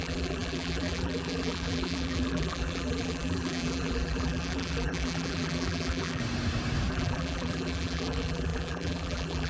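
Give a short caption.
Steady mechanical hum under an even rushing noise: a constant drone with one higher overtone.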